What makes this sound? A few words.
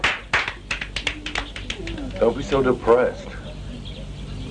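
clapping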